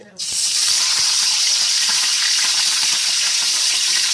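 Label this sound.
frying oil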